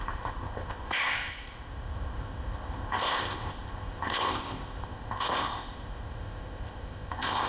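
Metal wrench tightening the fittings on a loader's SoftDrive control valve: light metallic clicks, one sharp clack about a second in, then four short rasping strokes roughly a second apart.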